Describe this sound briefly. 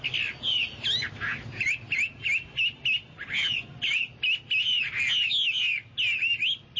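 Chinese hwamei (Garrulax canorus) singing: long, loud runs of rapid, varied sweeping notes.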